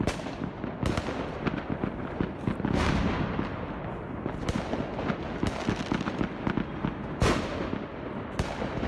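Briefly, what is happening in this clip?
Many fireworks going off at once: a dense, unbroken crackle of bangs.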